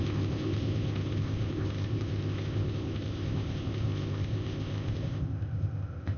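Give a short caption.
RANEW 130 zigzag embroidery machine stitching steadily.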